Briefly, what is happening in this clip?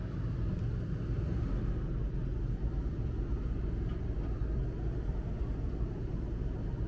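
Steady low rumble of a car heard from inside its cabin while creeping along in traffic, with a few brief thumps.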